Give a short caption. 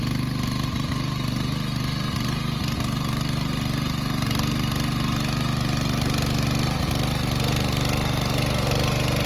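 Walk-behind rotary tiller's small engine running steadily as its tines churn through waterlogged mud.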